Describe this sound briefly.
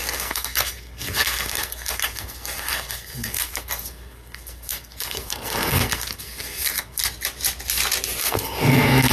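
Pokémon trading cards being slid off a stack one at a time in the hands: a quiet, irregular run of papery scrapes and flicks.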